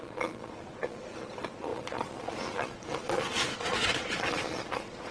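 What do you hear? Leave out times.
Close-up chewing of a mouthful of chicken pita.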